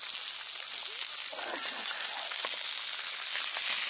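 Pork neck slices sizzling in a frying pan on a portable gas stove: a steady, dense crackle of fine spits and pops.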